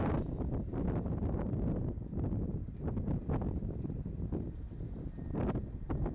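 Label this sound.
wind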